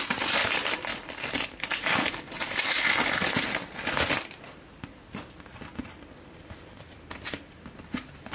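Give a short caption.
Shiny plastic-foil wrapper of a Panini World Cup 2018 trading-card pack being crinkled and torn open.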